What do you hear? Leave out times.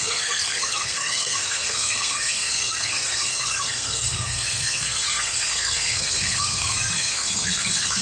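Heavy rain pouring steadily, a constant hiss.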